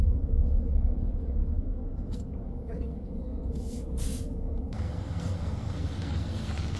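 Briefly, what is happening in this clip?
Car rolling slowly along a gravel road, a low rumble heard from inside the cabin.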